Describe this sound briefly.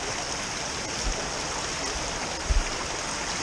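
Small mountain stream rushing and babbling over rocks, a steady hiss of water.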